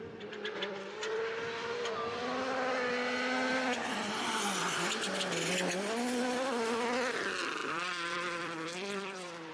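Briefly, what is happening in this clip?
Rally car engines revving hard, with the pitch rising and falling repeatedly through gear changes and braking as the cars drive flat-out past. Tyre and road noise runs underneath.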